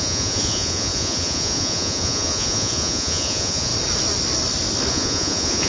Cicadas and other birds at Parque da Cantareira